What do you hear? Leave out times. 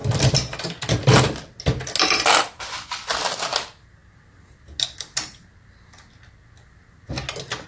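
Brass .223 cartridge cases clinking and clattering as they are handled and set into a Dillon RL550B reloading press, with metallic clicks from the press.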